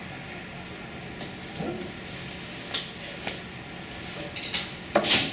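A few short clinks and knocks from a lecture room over a steady hum, a small cluster near the end and one louder, slightly longer burst just before the end.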